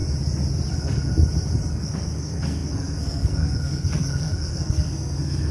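Chalk writing on a blackboard: a few faint scratches and taps of chalk strokes, over a steady high-pitched hiss and a steady low hum of background noise.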